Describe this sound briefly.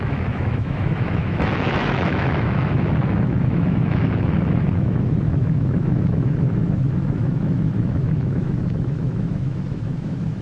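Atomic bomb explosion.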